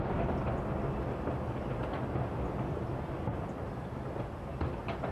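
Continuous rolling rumble of many distant aerial fireworks shells bursting one after another, with a few fainter cracks near the end.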